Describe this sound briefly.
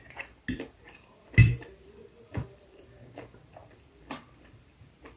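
Close-up eating sounds: chewing noodles, with irregular sharp clicks and clinks of a metal fork against a ceramic plate.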